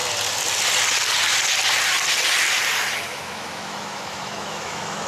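HO-scale Metrolink model train running past close to the track-level microphone on plastic Kato UniTrack. A hissing whir of wheels and motor swells over about three seconds and then falls away.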